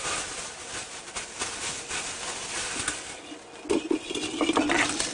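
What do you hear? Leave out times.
Thin plastic bag crinkling and rustling as it is gathered and sealed around chicken in marinade.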